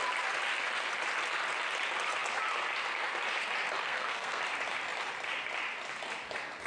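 Audience applauding, the clapping gradually fading near the end.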